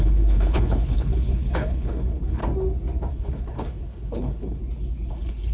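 Chevrolet pickup truck's engine running as it pulls a trailer away, the low rumble slowly fading as it moves off. The empty-sounding trailer frame clanks and rattles over the bumps, a dozen or so sharp knocks scattered through.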